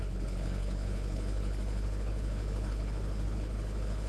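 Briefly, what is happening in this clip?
Case IH 845 XL tractor's diesel engine running steadily, heard from inside the cab.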